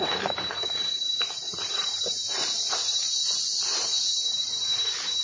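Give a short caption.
Steady high-pitched insect chorus with a thin continuous tone, over short scrapes and rustles in dry leaf litter and soil as mushrooms are dug out by hand, the rustling mostly in the first two-thirds.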